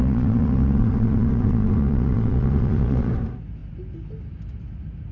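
A vehicle's engine and road noise in a steady drone at constant speed, which cuts off abruptly about three seconds in, leaving a quieter low rumble.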